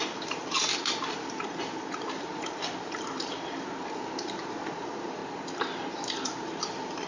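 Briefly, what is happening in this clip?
Xxtra Flamin Hot Doritos tortilla chips crunching as they are bitten and chewed.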